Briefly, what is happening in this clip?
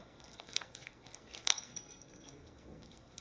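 Homemade fluffy slime with beads mixed in, kneaded, squeezed and stretched by hand over a glass bowl: irregular sticky clicks and crackles, with two soft low thumps.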